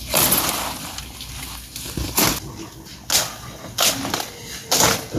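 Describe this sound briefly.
Leafy plant stems being snapped and torn off by hand, with rustling foliage: a series of about six sharp crackles at irregular intervals.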